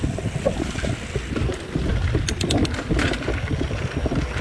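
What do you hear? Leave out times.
Wind buffeting the microphone of a camera on a moving mountain bike, a steady low rumble, with the tyres rolling over a dirt trail.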